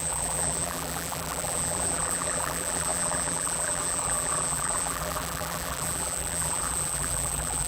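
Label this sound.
insect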